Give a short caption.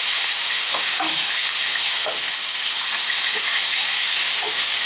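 Meatballs frying in oil and bread slices toasting in a pan: a steady sizzle.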